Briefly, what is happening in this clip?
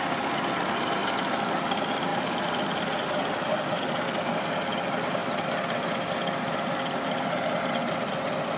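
Massey Ferguson 385 tractor's four-cylinder diesel engine running steadily under load, driving a tubewell's twin pumps through flat belts and pulleys.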